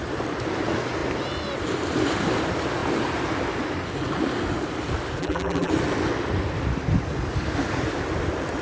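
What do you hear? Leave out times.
Small waves breaking and washing up on a sandy shore, with wind buffeting the microphone as a low rumble.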